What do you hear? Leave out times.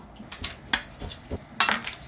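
Hobby nippers cutting plastic parts from a 1/24 styrene model car body: a series of sharp clicks and snaps as the blades bite through the plastic.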